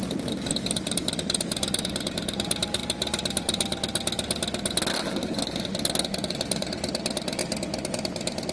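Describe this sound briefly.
Harley-Davidson V-twin motorcycle engine running steadily.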